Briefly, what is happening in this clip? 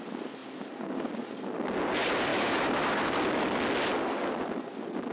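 Gusty wind buffeting the microphone on a small open boat on choppy water, rising and falling.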